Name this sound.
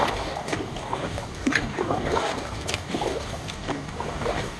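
kayak paddle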